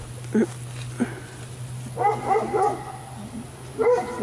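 A dog yips and whines in short runs of high calls, once about two seconds in and again near the end, with a low steady hum underneath.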